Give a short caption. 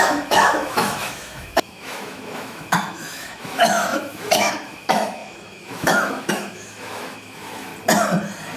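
A man coughing again and again in short fits, as if choking.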